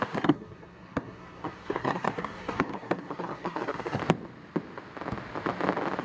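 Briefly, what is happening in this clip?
Aerial fireworks shells going off one after another: sharp bangs at irregular intervals over a dense crackle that swells and fades between them.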